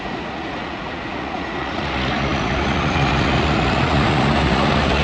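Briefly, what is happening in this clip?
Class 37 diesel locomotives with English Electric V12 engines, hauling a passenger train.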